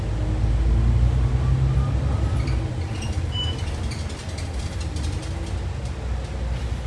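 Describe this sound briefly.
City bus running, heard from inside.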